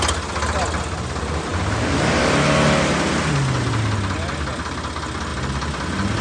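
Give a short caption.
Diesel engine revved up and down over and over.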